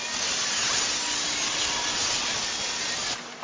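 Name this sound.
circular saw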